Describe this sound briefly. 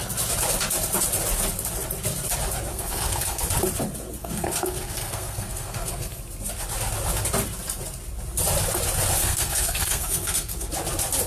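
Racing pigeons cooing in their loft.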